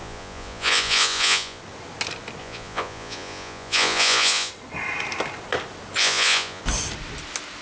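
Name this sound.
cordless drill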